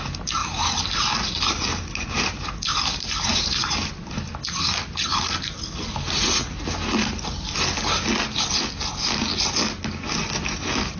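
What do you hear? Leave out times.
Crushed flavoured ice crunched and chewed between the teeth in dense, irregular crackles, mixed with a metal spoon scraping and scooping through the ice in a plastic tub.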